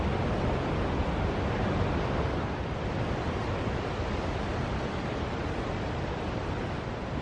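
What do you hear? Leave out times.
Steady wash of ocean surf, swelling and easing gently as waves break, with wind rumbling on the microphone.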